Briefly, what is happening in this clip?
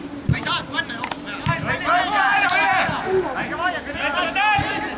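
Footballers' voices shouting and calling to one another during open play, with a few sharp thuds of the ball being kicked.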